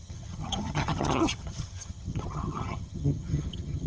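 West Highland White Terrier vocalizing while playing with a ball: one burst about a second in, the loudest sound here, and another about halfway through.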